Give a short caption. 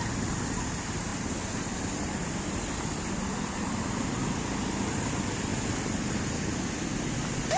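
Town street traffic: cars driving slowly past, their engines and tyres making a steady rumble that swells and fades.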